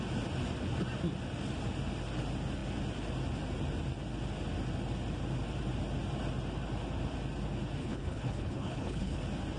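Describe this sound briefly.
Steady road noise inside a truck's cab driving on a rain-soaked highway: a constant engine hum under the hiss of tyres on the wet road.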